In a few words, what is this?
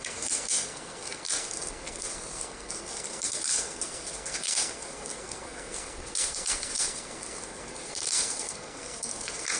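gift wrap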